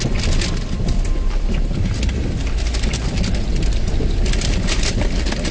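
Paper takeout bag rustling and crinkling in short bursts as it is opened and handled, over a steady low rumble inside a car.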